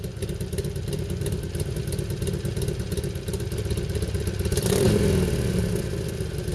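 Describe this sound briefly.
Harley-Davidson Sportster Iron 883's air-cooled V-twin idling through a Patriot Defender exhaust with a deep, steady rumble.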